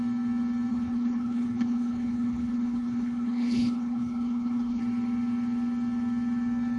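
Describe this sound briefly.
FLSun Q5's extruder stepper motor, fitted with a Micro Swiss extruder, whining with a steady tone as it slowly feeds 180 mm of filament for an E-step calibration.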